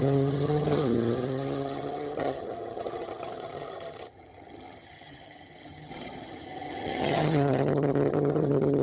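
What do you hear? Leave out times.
Rally cars passing one at a time on a special stage, about four passes. Each engine revs hard and its pitch climbs and drops sharply at every gear change. The passes are separated by abrupt cuts.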